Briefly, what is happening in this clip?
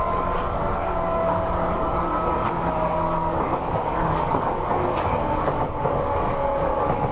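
Running sound inside a motor car of a Seibu 101 series resistance-controlled electric train. Traction motor and gear whine rides over the steady rumble of wheels on rail, with a few faint wheel clacks over rail joints.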